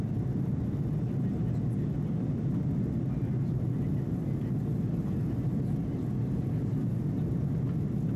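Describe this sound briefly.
Steady cabin noise of an Airbus A330-200 climbing after take-off: an even, low rush of jet engines and airflow heard from inside the cabin.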